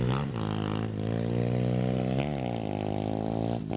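Small dirt bike engine running at steady revs. Its note dips and picks back up twice, about half a second in and again at about two and a half seconds, as the throttle comes off and goes back on.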